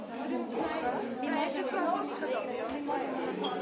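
A crowd of young women chattering, many voices talking over one another at once.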